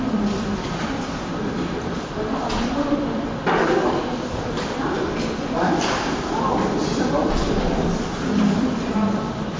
Poznan, Wielkopolski Square, Passport office - waiting room
Poznań, Poland